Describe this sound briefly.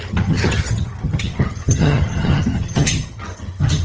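A dog making short, irregular vocal noises while tugging on a rubber ring toy, with scattered clicks and knocks.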